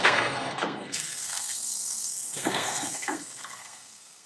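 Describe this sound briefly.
Electric drive of a converted John Deere 140 garden tractor running as it moves.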